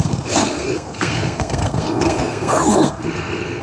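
A dog making faint short whines near a hedgehog, one of them rising in pitch about two and a half seconds in.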